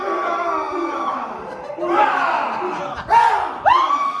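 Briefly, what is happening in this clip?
Several men shouting and screaming playfully over one another.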